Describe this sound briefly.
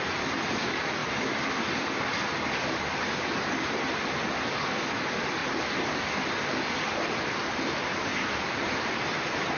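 A steady, even hiss with no distinct strokes or pauses.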